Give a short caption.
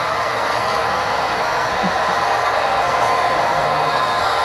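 HO scale model diesel locomotives with DCC sound decoders running as two trains move past, their speakers playing steady diesel engine sound.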